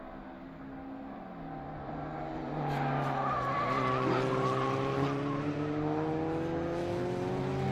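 Race car engines of a pack of historic saloon cars accelerating out of a corner, several engine notes climbing steadily in pitch. The sound grows much louder about two and a half seconds in as the main pack arrives, with tyres squealing.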